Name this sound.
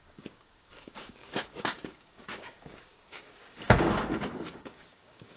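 tire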